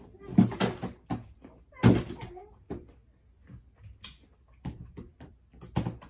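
A crisp apple slice being bitten and chewed: an irregular string of sharp crunches, loudest about half a second in and again a second and a half later, with smaller crunches after.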